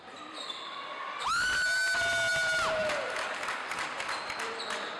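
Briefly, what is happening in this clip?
Basketball game sounds in a gymnasium: a ball dribbled on the hardwood floor, sneakers squeaking and voices calling out across the hall.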